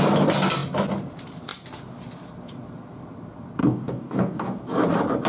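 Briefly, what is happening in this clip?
A hand-formed sheet-metal patch panel scraping and rubbing against the car body as it is fitted, with clicks and clunks from locking pliers (vise grips) clamping it in place. The sounds come in a few short bursts separated by quiet stretches.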